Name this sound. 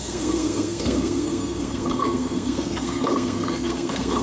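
water tap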